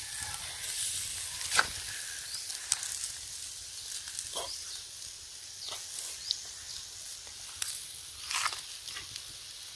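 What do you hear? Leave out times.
Shrimp and squid skewers grilling over charcoal, with faint sizzling and scattered small crackles.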